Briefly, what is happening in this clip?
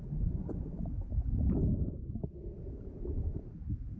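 Muffled, low rumbling and sloshing of river water heard through an action camera's housing held underwater, with scattered soft knocks as the housing is moved about.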